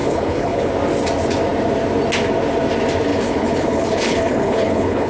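Kebab skewers grilling over charcoal, with a few sharp crackles over a steady low rumble of background noise.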